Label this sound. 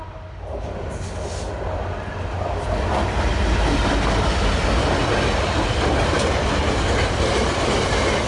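freight train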